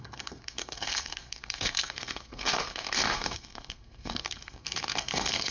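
Foil wrapper of a Panini Select football card pack crinkling and tearing as gloved hands pull it open. The loudest rip comes about two and a half seconds in, then a short lull and more crinkling as the pack is worked apart.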